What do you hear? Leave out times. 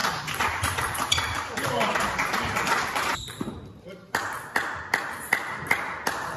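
Table tennis rallies: the celluloid ball clicks sharply off the bats and the table in quick succession, with voices in the hall.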